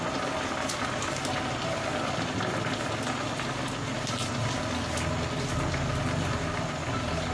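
Assorted meat sizzling and bubbling in its own juices in a stainless steel pot on the heat, no water added: a steady crackling hiss with small scattered pops over a low hum.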